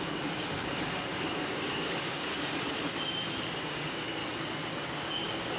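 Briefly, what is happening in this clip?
SK-520S CNC card-servo wood rotary cutting machine running, a spinning log being peeled into thin veneer, with a steady mechanical noise and a faint high tone.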